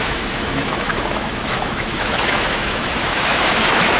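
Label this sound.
ocean waves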